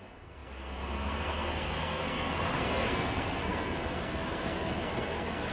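City street traffic that grows loud about half a second in as a heavy vehicle goes by close, with a deep low hum under a steady wash of road noise.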